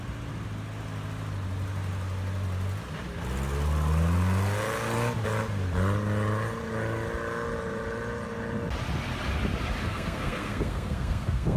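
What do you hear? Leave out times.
Off-road 4x4 engines running and revving hard as the vehicles plough through deep water.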